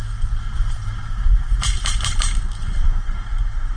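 Airsoft gun firing a quick string of about five shots, about two seconds in, over a steady low rumble.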